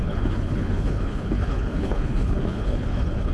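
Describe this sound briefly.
Steady ambience of a crowded outdoor fair: a dense, even rumble of many people moving about, with faint scattered clicks and taps of footsteps.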